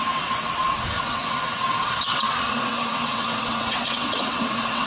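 Hand-held hair dryer running steadily: a constant whine over a rush of blown air, drying a freshly bathed baby monkey's wet fur.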